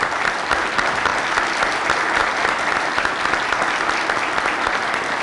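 Audience applauding in a hall: many people clapping steadily and evenly throughout.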